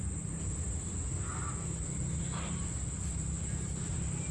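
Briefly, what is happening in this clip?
Night insects trilling in a steady high-pitched drone over a steady low rumble, with faint voices in the background.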